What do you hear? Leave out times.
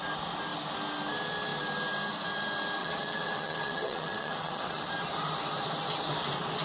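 DIY 3D printer running a print: its stepper motors whine in short tones that shift in pitch as the print head moves, over a steady mechanical whir.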